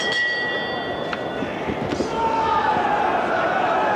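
Boxing ring bell struck once, ringing for about a second to signal the start of the round, over a steady arena crowd murmur.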